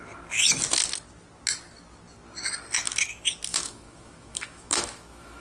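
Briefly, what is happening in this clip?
A small metal palette knife scraping along the rim of a metal tart ring, cutting off the overhanging tart dough in a series of short scrapes with quiet gaps between them.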